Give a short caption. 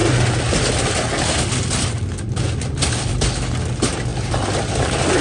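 Aluminium foil crinkling and crackling as hands fold and press it closed around a fish packed in coarse salt, a steady run of sharp rustles.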